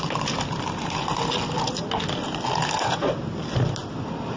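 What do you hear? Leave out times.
Fingers poking, squeezing and kneading old, bubbly slime in a plastic tub, making many sharp, irregular pops and clicks as air pockets in the slime burst.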